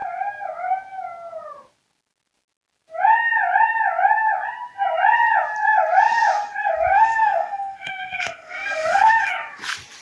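Golden jackals howling, a chorus of high, wavering, quavering calls. One burst of calls fades out about one and a half seconds in, and after a pause of about a second the chorus starts again and runs on to near the end.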